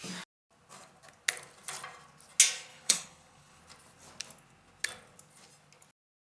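Wire connectors on a school bus heater's wiring being handled and pulled apart: a few sharp plastic clicks and light rattles, the loudest about a third of the way in.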